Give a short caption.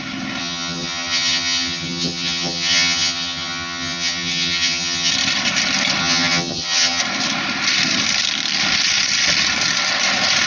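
Renault 155.54 tractor running steadily while its tractor-mounted flail hedge cutter shreds hedge branches.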